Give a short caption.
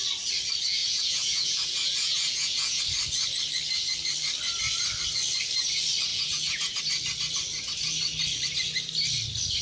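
Swiftlet calls: a dense, unbroken twittering of many rapid high chirps.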